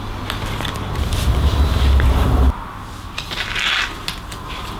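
Dense low rumble with crackling and clicks that cuts off abruptly about two and a half seconds in, followed by quieter rustling and handling clicks with a brief hiss of rustle near the middle.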